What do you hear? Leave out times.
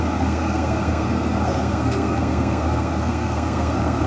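Caterpillar E200B excavator's diesel engine running steadily as the machine crawls forward on its tracks.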